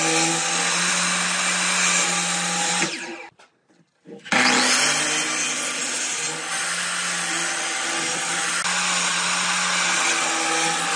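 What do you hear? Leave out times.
Compound miter saw running and cutting repeatedly into a wooden board, making a row of evenly spaced grooves.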